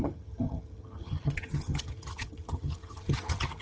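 Foil trading-card pack crinkling as hands handle it and open it: a run of short, sharp crackles, denser in the second half.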